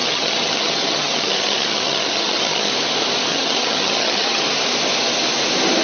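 Steady rushing noise of running machinery around a CNC router, even and without a distinct tone or rhythm, growing a little louder near the end.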